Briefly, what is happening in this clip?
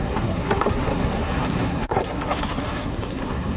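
Wind buffeting the microphone over choppy sea slopping against a kayak hull.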